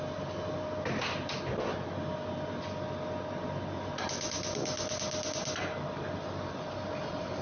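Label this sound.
stove igniter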